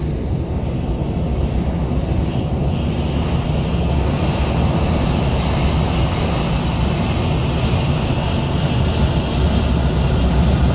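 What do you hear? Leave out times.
Airbus A380-800 taxiing on its four turbofan engines at taxi power.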